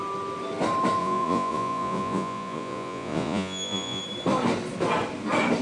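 Aichi Loop Railway 2000-series train pulling out of a station, heard inside the car: wheels clacking over rail joints and points with a steady rumble, the clacks getting louder a little past the middle, and a short high wheel squeal about four seconds in. The last notes of the in-car chime ring on over the first few seconds.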